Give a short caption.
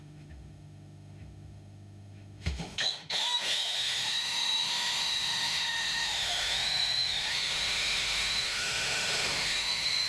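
Cordless drill boring a hole through a painted square metal tube.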